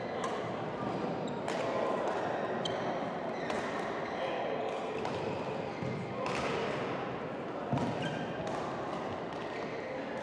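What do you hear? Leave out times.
Badminton racquets striking the shuttlecock in a doubles rally.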